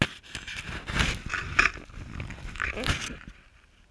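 Handling noise from a camera being picked up off the snow and turned around: a sharp knock, then about three seconds of scraping, crackling rubs and knocks against the microphone.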